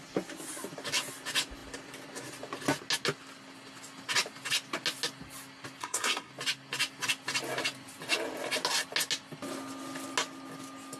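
Kitchen knife dicing raw chicken breast on a wooden cutting board: irregular sharp knocks as the blade meets the board, with a louder knock near the end.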